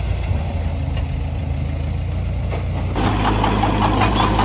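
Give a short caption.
Komatsu D20P bulldozer's diesel engine running low and steady.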